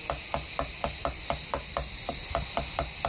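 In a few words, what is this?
toy hammer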